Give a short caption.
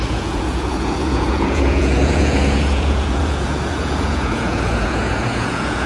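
Road traffic on a wet street: cars going by with tyre hiss on the wet road and engine rumble.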